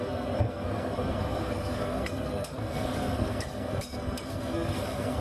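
Metal spatula scraping and knocking against a wok while stirring a thick chilli paste, a handful of sharp clacks spread through, over a steady mechanical hum.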